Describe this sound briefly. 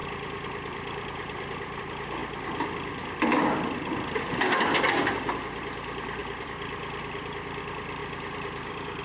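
Diesel engine of a 1986 Peterbilt 310 front-load garbage truck with an Amrep Octo body running steadily as its front forks lift a steel dumpster up over the cab.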